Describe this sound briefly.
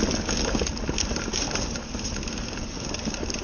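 Mountain bike tyres rolling over dry fallen leaves and dirt on a trail, a steady crackling rustle with scattered clicks and knocks from the bike.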